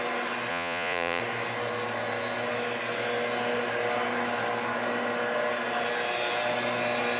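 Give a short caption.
Komatsu hydraulic excavator's diesel engine running steadily.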